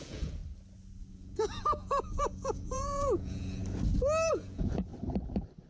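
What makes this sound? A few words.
gunshot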